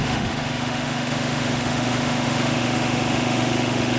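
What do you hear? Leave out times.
Small utility engine running steadily at constant speed.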